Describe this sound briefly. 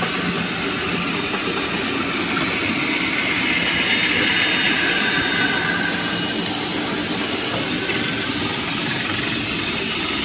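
N gauge model train running on the layout: a steady whirring hiss of its small motor and wheels on the track.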